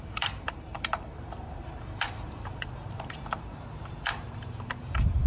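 Scattered sharp metal clicks and taps from a small ratchet and bolts as the ignition coil pack is unbolted, about seven in all at uneven gaps. A short low rumble comes shortly before the end.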